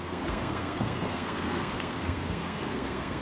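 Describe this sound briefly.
A small waterfall pouring into a river pool: a steady rush of falling water.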